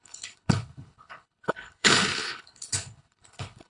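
Plastic K'nex rods and connectors clicking and clattering as they are handled and snapped together, with a louder clatter about halfway through.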